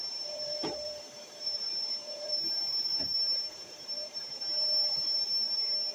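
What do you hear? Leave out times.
Drum-type canister vacuum cleaner running steadily with a high, constant whine.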